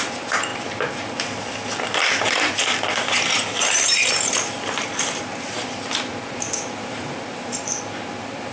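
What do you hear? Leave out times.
A small clear plastic bag of mounting hardware being opened, crinkling, with small metal screws and parts clinking in the hand.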